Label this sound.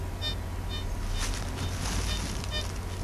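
metal detector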